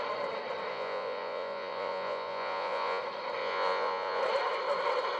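CB radio speaker hissing with a steady rush of static from an open channel, with faint garbled, warbling signals under the noise.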